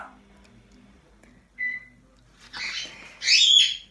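High bird-like chirps and whistles: a short steady whistle just before halfway, then a louder burst of bending chirps near the end.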